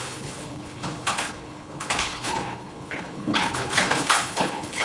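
Wire-topped plastic bird carrier rattling and clattering in short bursts as a hand reaches inside to catch a pine grosbeak, the handling getting busier in the last couple of seconds.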